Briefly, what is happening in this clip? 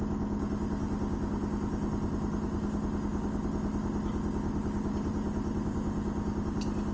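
Die grinder spinning a 3-inch wire wheel against the inside of an aluminum steering knuckle, running steadily.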